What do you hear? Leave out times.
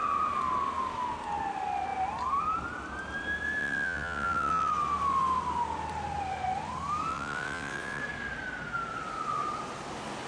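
A Forest Service fire engine's siren sounding a slow wail.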